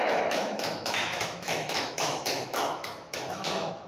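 Table tennis ball tapped in a steady series of light, sharp clicks, about three to four a second, growing slightly softer toward the end.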